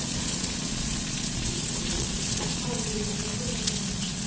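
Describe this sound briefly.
Kingfish steaks sizzling steadily in oil on a flat tawa over a low flame, with a low steady hum underneath.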